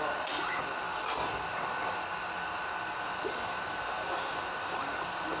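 Two sharp metallic clicks about a second apart, then a few light ticks, as a small brass model steam engine is handled and its flywheel turned by hand. Under them is a steady rushing hiss.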